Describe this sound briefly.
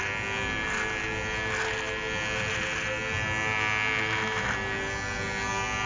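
Cordless rechargeable beard trimmer running with a steady electric buzz as it is drawn over beard and moustache hair.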